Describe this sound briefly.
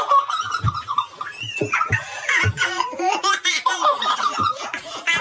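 Loud, high-pitched laughter with a few low thumps.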